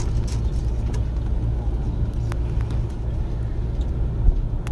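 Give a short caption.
Electric commuter train running on the line, heard from inside the train: a steady low rumble with a few sharp clicks from the wheels on the track.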